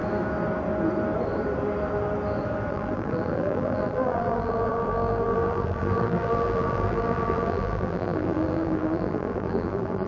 Maadi as Sarayat Al Gharbeyah, Maadi, Al-Qahira, Ägypten - early morning prayer on 2012 05 03 @ 03:34
i a way these morning prayers represent soundmarks that are to be listened to at regular daily times all over the city. especially early in the morning there it is a good moment to choose to listen to the sound of the city, where the cultural and achitectural soundscape lighten up audibly the surrounding whereIn the soundlevel of traffic yet is pretty low...
this recording was made at 03:30 in the morning and the prayers started at 03:34 ( 2 X neumann KM184 + sounddevice 722 - AB)
Al Maadi, Cairo, Egypt, 3 May 2012